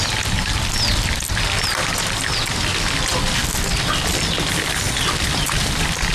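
Outdoor yard ambience: a few short bird chirps and scattered sharp clicks over a steady low hum.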